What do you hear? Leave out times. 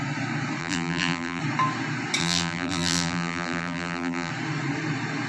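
Stir-fried long beans and tempe sizzling in a stainless steel wok while a spatula stirs and scrapes the food against the pan.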